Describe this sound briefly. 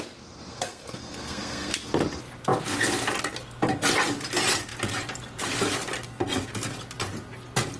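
Lump charcoal in a Big Green Egg kamado firebox clinking and cracking as the fire is lit and tended: sharp glassy knocks.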